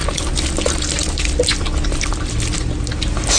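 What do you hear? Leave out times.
Close-up eating sounds of soft dal khichdi eaten by hand: wet chewing and lip smacks, with fingers squishing and mixing the rice and lentils.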